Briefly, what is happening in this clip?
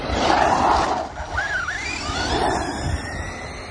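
Radio-controlled buggy's motor whining, rising and falling in pitch again and again as it accelerates, brakes and passes on asphalt.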